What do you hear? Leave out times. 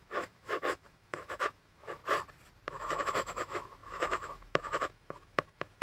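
Pencil and pen tips scratching across drawing paper in quick, repeated strokes.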